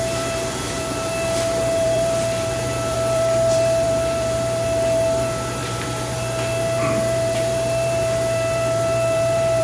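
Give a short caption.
Steady high-pitched machine whine over a low electrical hum, the whine swelling and fading slightly.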